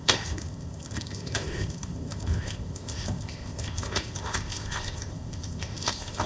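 A spoon stirring thick meat sauce with cream cheese in a pot: faint wet squishing with scattered light clicks of the spoon against the pan, over a steady low hum.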